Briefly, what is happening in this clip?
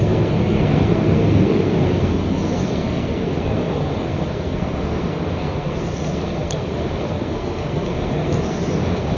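Distant marine diesel engines of an RNLI Severn-class lifeboat and a beam trawler running in at speed: a low, steady drone.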